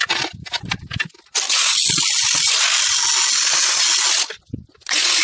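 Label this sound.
angle grinder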